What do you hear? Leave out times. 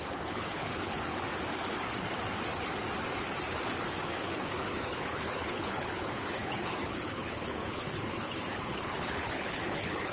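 Glacial meltwater creek rushing steadily over a shallow bed of rocks and gravel.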